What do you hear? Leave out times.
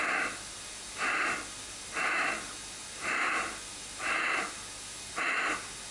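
A person doing yogic stepwise breathing.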